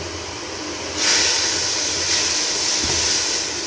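Grated boiled potatoes sizzling in hot oil and fried spice masala in a pot. The sizzle grows louder about a second in as they are stirred with a spatula.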